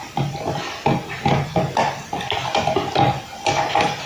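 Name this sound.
spoon stirring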